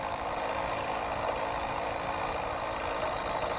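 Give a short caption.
Small motorized-bicycle engine running under way.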